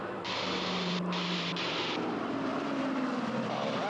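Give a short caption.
Lockheed C-121A Constellation's four Wright R-3350 radial piston engines and propellers droning through a low flypast.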